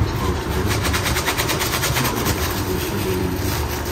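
Shop towel rubbing back and forth over a small plastic car-interior trim piece in quick, even strokes, over a low steady hum.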